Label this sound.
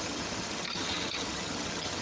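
clicks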